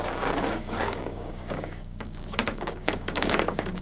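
Handling noise of PVC pipe sections being worked into a bell-end joint: soft rustling and scraping, turning into a quick run of short scrapes and clicks in the last second and a half.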